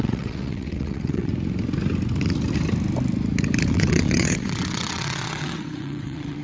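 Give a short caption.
Small engines of modified lawn tractors revving as they drive through mud, the pitch rising and falling with the throttle.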